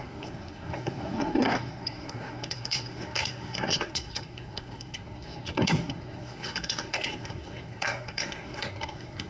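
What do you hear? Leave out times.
Ratchet wrench and metal hand tools clicking and clinking against the engine's fittings in short, irregular bursts as bolts are undone to remove the fuel injectors.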